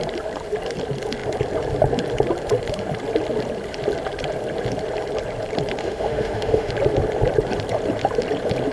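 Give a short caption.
Muffled sound of seawater heard through a submerged camera.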